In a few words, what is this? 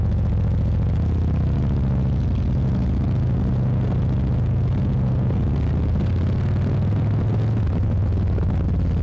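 motorcycle engine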